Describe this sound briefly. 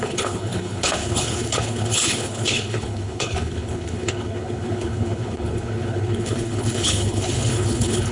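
A spatula stirring chicken stock into a pot of sautéed vegetables and flour: liquid sloshing, with scattered clicks and scrapes of the spatula against the pot, over a steady low hum.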